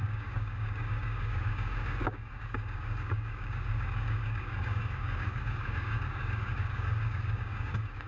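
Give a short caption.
V12 diesel engine of a Soviet AT-S artillery tractor running steadily, heard from inside the cab, with a heavy low drone.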